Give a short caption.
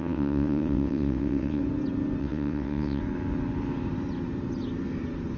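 Federal Signal 3T22 three-tone outdoor warning siren sounding its steady chord during a test.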